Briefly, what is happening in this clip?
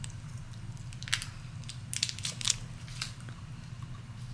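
A person chewing crunchy food close to the microphone: irregular small crunches over a low steady hum.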